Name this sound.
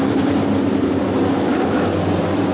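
race car engines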